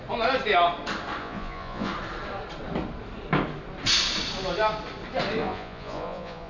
新北市政府, New Taipei City, Taiwan - Exhibition site construction
Exhibition site construction